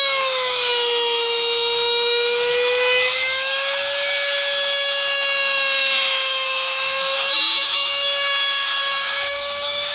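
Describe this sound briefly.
Compact trim router motor running with a steady high whine.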